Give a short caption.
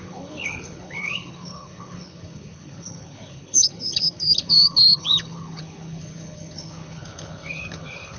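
Caged jongkangan coklat (a small brown Indonesian songbird) calling insistently. It gives loud, sharp bursts of high rising and falling notes several times, with softer chirps and short trills in between, over a faint steady high-pitched hum.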